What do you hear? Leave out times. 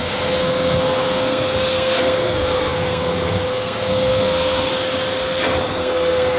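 AmazonBasics wet-and-dry vacuum cleaner running steadily with a constant whine over a rush of suction as its floor nozzle is pushed across a rug.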